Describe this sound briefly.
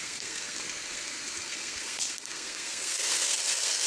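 Chicken hearts and livers frying in a pan, a steady hiss of sizzling that swells and fades in long stretches as the meat is stirred.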